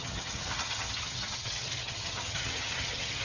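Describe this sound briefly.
Flour-coated chicken pieces frying in hot oil in a wide pan: a steady sizzle with small crackling pops.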